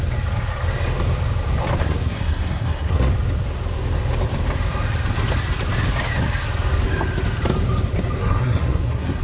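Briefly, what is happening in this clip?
Polaris RZR side-by-side's engine running steadily under way, heard from on board, with a few short knocks from the chassis.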